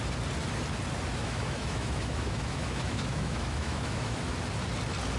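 Steady rushing noise of wind and water on the open deck of a moving boat, with a low rumble underneath.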